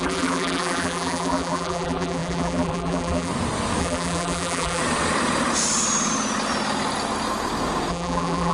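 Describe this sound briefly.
Three-coach diesel multiple unit running alongside the platform, its engines giving a steady low drone.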